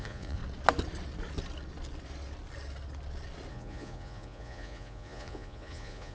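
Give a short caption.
Mountain bike freehub ratcheting while coasting on a dirt trail, with tyre rumble and a few sharp knocks from the bike over bumps.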